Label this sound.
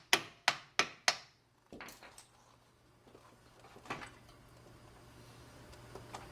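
hammer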